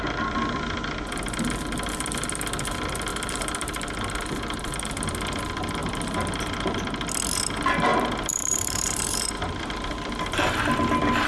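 Clockwork mechanism running with a steady whir and ratcheting gear ticks, a sharp clunk about seven and a half seconds in, followed by a short burst of hissing.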